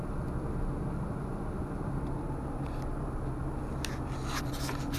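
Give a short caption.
Steady drone of engine and road noise heard inside a vehicle's cabin while it drives at speed.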